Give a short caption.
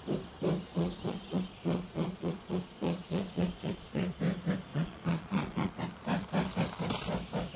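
Steam locomotive starting off.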